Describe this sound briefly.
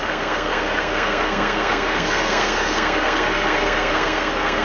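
Hook-lift truck's hydraulic arm hauling a heavily loaded roll-off debris container up onto its bed, the diesel engine held at steady revs to drive the hydraulics, with metal creaking and grinding under the strain.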